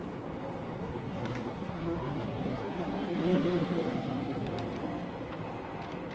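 E001-series Train Suite Shiki-shima cars running past on the rails as the train leaves the platform: a steady rumble of wheels on track that swells slightly in the middle, with a few sharp clicks over the rail near the end as the last car goes by.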